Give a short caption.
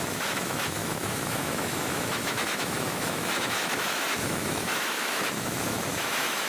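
Stick (shielded metal arc) welding: the electrode's arc crackling steadily as a vertical bead is run on steel plate.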